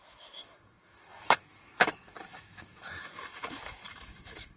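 Two sharp clinks, about half a second apart, of a metal cup and tea glasses knocking on a metal serving tray, followed by a soft hiss lasting a second or so.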